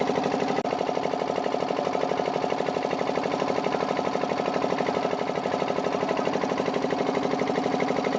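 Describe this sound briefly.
Outboard motor idling steadily, a fast even pulsing with a constant hum.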